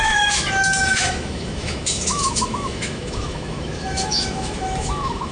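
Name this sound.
rooster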